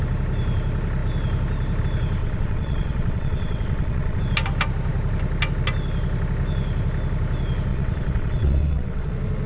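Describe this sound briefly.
Bobcat 325 mini excavator's diesel engine idling steadily.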